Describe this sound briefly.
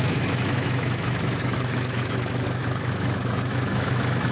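Tractor diesel engine running steadily at constant speed, driving a groundnut thresher, whose drum and blower run as groundnut plants are fed in. A steady, even drone with no change in speed.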